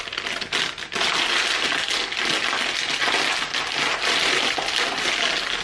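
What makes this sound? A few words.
chip bag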